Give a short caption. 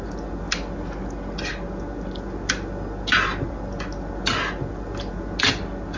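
Spoon stirring a pot of thick spaghetti sauce: scattered faint clicks and a few short scrapes against the pot.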